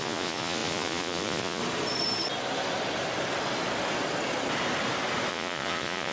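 Dense city road traffic: a steady, loud wash of engine and road noise from many cars, vans, motorcycles and three-wheelers.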